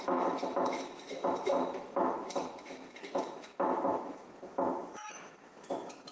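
Hex key clinking against a screw and the aluminium frame plate as it is turned again and again to drive a frame screw home, about two short metallic clinks a second at an uneven pace.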